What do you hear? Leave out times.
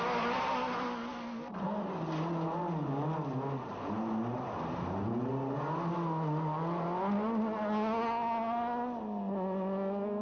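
Skoda Felicia Kit Car rally car engines revving hard. The pitch climbs through each gear and drops sharply at each shift, over and over.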